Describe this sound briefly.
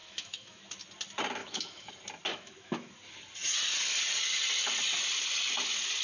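Frying in hot oil in a metal wok (kadai), stirred and scraped with a metal spatula.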